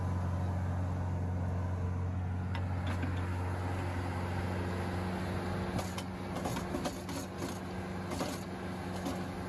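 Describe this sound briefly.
Compact track loader's diesel engine running steadily under load while its hydraulic auger attachment drills a post hole into frozen ground.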